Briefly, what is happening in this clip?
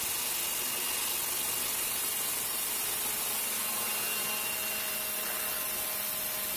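Radio-controlled scale MD 530 model helicopter spooling up.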